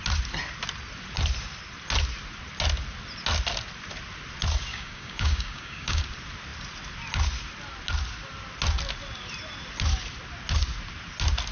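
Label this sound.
knocking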